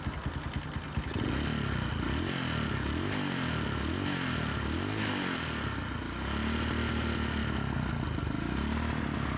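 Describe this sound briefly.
Yamaha Scorpio single-cylinder four-stroke motorcycle engine running rough, with the exhaust covered.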